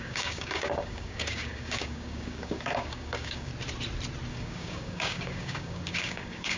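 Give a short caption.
A deck of cards being shuffled by hand: about a dozen soft, irregular clicks and slaps as packets of cards are slid and dropped against one another.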